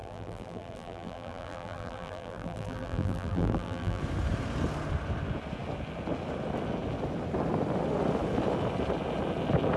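Wind buffeting the microphone of a rider on a moving electric scooter, growing louder from about two and a half seconds in as the scooter picks up speed.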